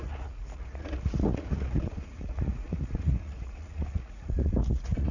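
Mountain bike rolling down a dirt singletrack: irregular knocks and rattles of the bike over bumps, over a steady low rumble of wind on the microphone.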